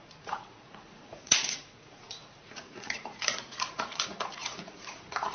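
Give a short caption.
Golden retrievers' mouths working on treats and a toy: irregular clicks, smacks and chewing sounds.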